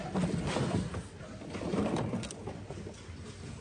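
Rummaging through a bin of mixed secondhand goods: hard and plastic items sliding, scraping and knocking against each other as they are shifted by hand.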